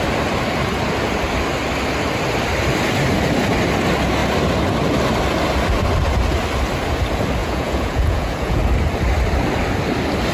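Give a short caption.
Small, gentle waves breaking and washing up a sandy beach.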